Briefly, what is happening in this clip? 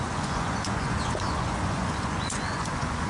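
Small wood fire crackling faintly, with scattered sharp pops.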